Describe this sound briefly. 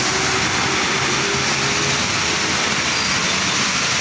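Heavy rain pouring steadily onto a flooded road, a dense even hiss, with traffic running through the standing water.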